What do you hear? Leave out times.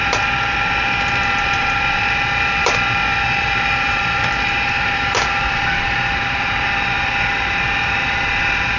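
Miniscribe 2012 MFM hard drive spinning with a steady whine of several fixed tones over a low hum, from its noisy spindle bearings.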